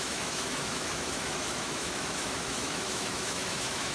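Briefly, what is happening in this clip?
Heidelberg SM52 six-colour sheetfed offset press running, a loud steady mechanical clatter with a fast, even rhythm from its printing units and sheet transport.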